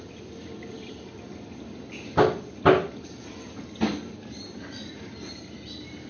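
Three short, sharp knocks: two close together, then a third about a second later, over a faint steady outdoor background hiss.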